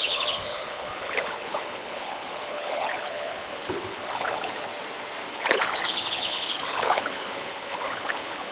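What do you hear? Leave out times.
Birds chirping and calling throughout, many short calls.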